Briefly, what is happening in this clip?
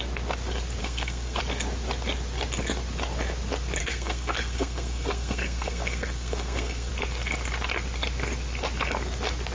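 Bread being bitten and chewed close to a clip-on microphone.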